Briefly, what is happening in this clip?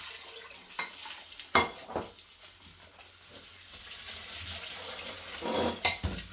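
Tap water running onto wheat grains in a plastic colander in a kitchen sink as they are rubbed and rinsed by hand.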